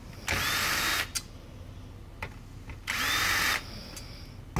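Cordless drill backing out Phillips screws in two short bursts of under a second each, its motor giving a steady high whine, followed by a single sharp knock near the end.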